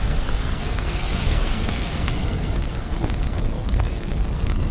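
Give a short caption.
Light rain pattering on wet surfaces: a steady hiss full of small drip ticks.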